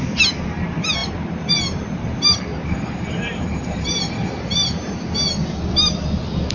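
A run of eight short, high-pitched squeaks in a steady rhythm, a little more than one a second, over the murmur of a street crowd.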